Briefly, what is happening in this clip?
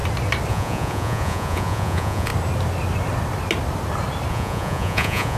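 Scattered small metallic clicks and ticks of galvanized wire mesh being handled and bent by hand to join old fence wire to a wooden gate, over a steady low outdoor rumble.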